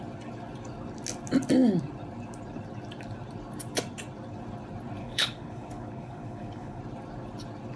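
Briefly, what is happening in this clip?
Blue crab shell being picked apart by hand and eaten: scattered soft clicks, snaps and wet mouth sounds over a steady background hum.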